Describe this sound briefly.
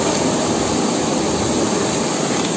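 Steady roar of a waterfall and rushing water, even and unbroken.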